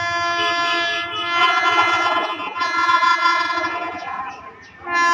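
Approaching train's horn sounding three blasts at one steady pitch: a long blast of about three seconds, then two shorter blasts of about a second each.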